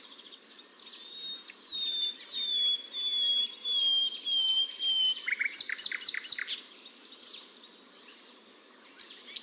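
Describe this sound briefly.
Common nightingale singing.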